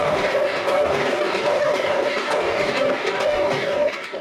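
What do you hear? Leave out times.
A spinner turntable spinning a freshly poured acrylic canvas, giving a steady whir with a constant hum.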